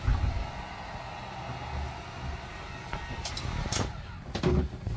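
A heat gun blowing steadily while vinyl wallpaper is heated and stretched around the rounded edge of a tabletop. A few light clicks and knocks of hands working the vinyl against the table, with one louder knock a little over four and a half seconds in.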